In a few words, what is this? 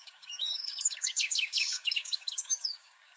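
goldfinch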